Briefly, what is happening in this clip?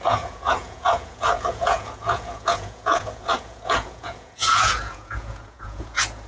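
Ground pepper being shaken from a small container over a wok.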